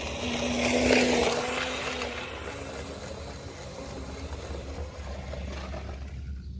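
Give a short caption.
Razor E90 electric scooter running on the road, its small chain-driven motor, drivetrain and wheels on tarmac, on about 12 volts.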